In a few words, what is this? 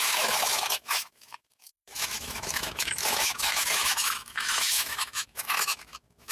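polystyrene foam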